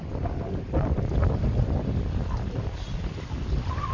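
Wind buffeting the phone's microphone: a steady low rumble, with faint voices far off.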